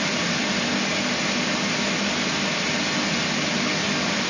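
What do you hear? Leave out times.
Electric inflation blower running steadily, filling a bouncy castle with air: a constant fan noise with a low hum underneath.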